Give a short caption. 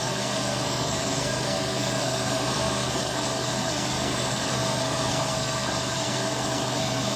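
Portable band sawmill running steadily, its small engine driving the band blade through a log.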